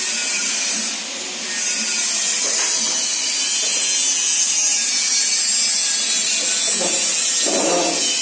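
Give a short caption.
A press pushing a new ball bearing onto a Hero Honda motorcycle crankshaft, over a steady machine hiss.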